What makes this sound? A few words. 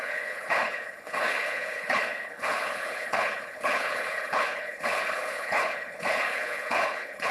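steam locomotive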